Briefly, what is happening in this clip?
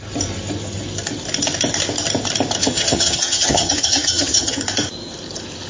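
Kitchen prep sounds from a stainless-steel bowl.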